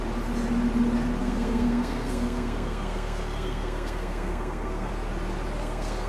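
Steady low electrical mains hum with room noise from the sound system. A single low note is held for about a second and a half near the start.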